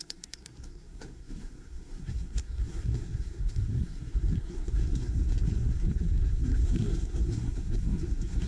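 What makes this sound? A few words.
bicycle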